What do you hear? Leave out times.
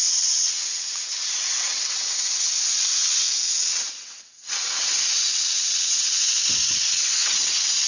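Compressed air hissing steadily from an air blow gun nozzle pushed under a motorcycle's rubber handlebar grip.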